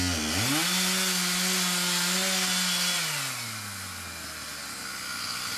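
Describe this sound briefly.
Chainsaw revving up and down while pruning trees.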